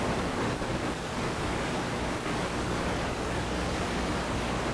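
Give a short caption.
Steady loud hiss of noise on the onboard audio of a Multiplex EasyStar 2 RC plane in flight.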